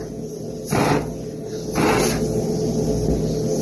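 Two faint, short puffs of breath about a second apart, a child blowing at a candle flame.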